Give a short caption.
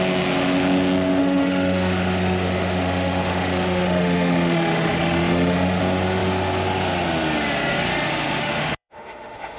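A John Deere Z970R zero-turn mower's engine running steadily while mowing.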